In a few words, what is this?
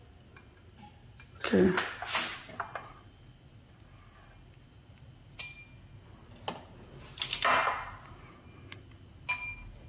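wrench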